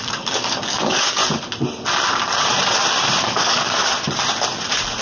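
Small plastic baggies of diamond-painting drills crinkling and rustling as a strip of them is handled, sparse at first and turning into dense crinkling from about one and a half seconds in.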